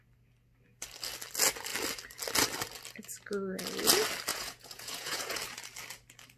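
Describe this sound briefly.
Plastic mailer and a clear plastic packaging bag crinkling and rustling in bursts as a package is opened and a shirt is pulled out.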